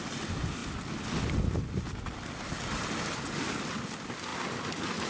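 Wind buffeting the microphone in gusts, with the stiff fabric of a pop-up field hut rustling and flapping as it is pulled open on its frame.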